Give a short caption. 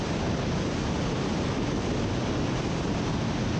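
Steady, loud rushing noise of an aircraft in flight, engine and airflow noise blended together, with no change in the whole stretch.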